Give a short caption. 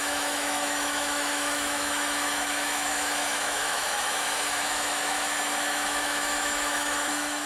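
Electric heat gun blowing hot air onto a wooden keel board to soften it for bending: a steady motor hum with a rush of air.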